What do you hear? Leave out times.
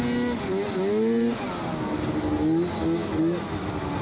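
2006 Arctic Cat M7 snowmobile's Suzuki 700 two-stroke twin engine running under way, revving up and easing off again and again, with steady stretches of even throttle between.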